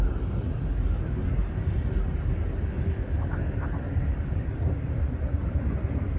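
Boeing 737-700's CFM56 jet engines at takeoff thrust during the takeoff roll, a steady low rumble.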